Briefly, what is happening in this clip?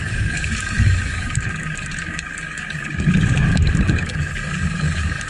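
Underwater sound of a scuba diver's regulator.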